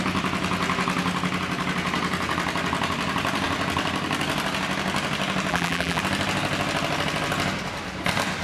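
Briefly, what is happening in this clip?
John Deere G's two-cylinder engine running hard under load as it pulls a weight-transfer sled.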